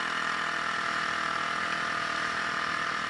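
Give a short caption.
Vehicle engine running steadily at an even speed, with rumble from wind and the road underneath.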